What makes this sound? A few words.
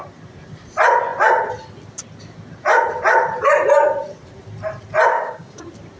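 dog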